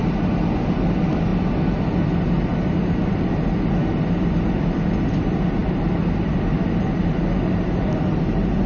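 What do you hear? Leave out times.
Steady cabin noise of a jet airliner in flight, heard inside the cabin from a window seat by the wing: an unchanging low drone of engines and rushing air.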